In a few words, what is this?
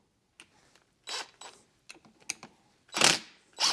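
hand tools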